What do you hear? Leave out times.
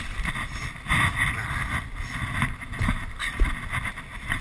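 Dog sled gliding over snow.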